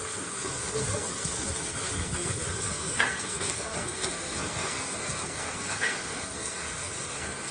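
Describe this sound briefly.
Gas torch flame hissing steadily as it heats the lip of an aluminium alloy wheel rim, the warm-up before the bent rim is straightened.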